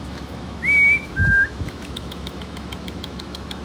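A person whistling two short clear notes close by, the first high and the second a step lower, about a second in.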